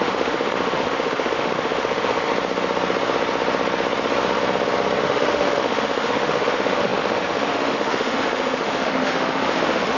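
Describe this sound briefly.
Heavy tractor diesel engines running hard under load in deep mud, a loud steady rapid clatter.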